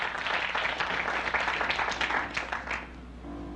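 Audience applauding, the clapping dying away about two and a half seconds in. Then an orchestra plays a few soft held notes.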